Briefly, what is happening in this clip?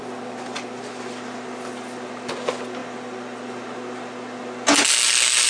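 MIG welder welding a thin sheet-steel guard: two runs of loud arc crackle.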